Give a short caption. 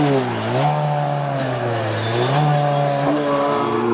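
Ford Sierra RS Cosworth rally car's engine at full throttle on a tight mountain road.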